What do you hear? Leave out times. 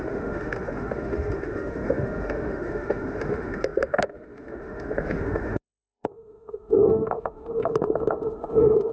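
Muffled underwater sound picked up by a submerged camera: water sloshing and gurgling, with a steady hum and scattered sharp clicks.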